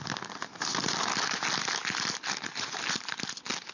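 Sheets of recycled paper being crumpled into balls by hand, one in each hand at once: a faint, rapid crackling and rustling.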